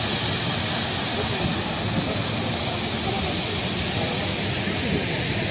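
Steady rushing hiss of a tall artificial waterfall sheeting down a stepped stone face, with indistinct crowd voices underneath.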